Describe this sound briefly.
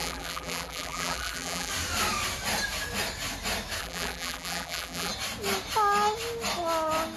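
Caged common hill myna calling.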